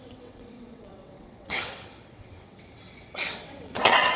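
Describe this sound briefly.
Metal gym weights clanking several times.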